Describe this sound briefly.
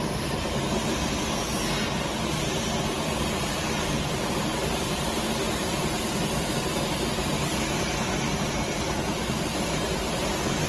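Mug sublimation tunnel furnace with a wire-mesh conveyor running, giving a steady mechanical drone.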